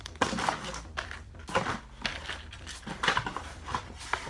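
Plastic lure packaging crinkling and a cardboard box being handled: a string of irregular rustles and light knocks.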